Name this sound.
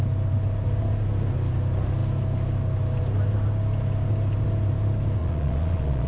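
ATV engine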